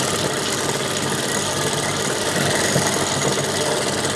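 Industrial sewing machine running steadily, stitching a seam through folded fabric.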